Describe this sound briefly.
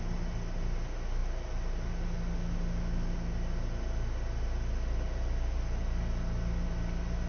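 Sangi Railway 101-series electric railcar (KuMoHa 106) heard from inside: a steady rumble of wheels and motors with a few unchanging hum tones.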